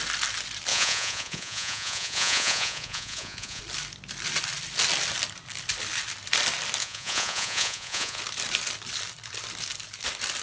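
Small plastic bags of diamond painting drills crinkling and rustling in irregular bursts as hands handle and gather them up on top of a plastic-wrapped canvas.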